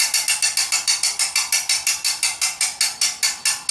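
Rapid, evenly spaced ratchet clicking, about eight clicks a second at a steady rate, stopping abruptly.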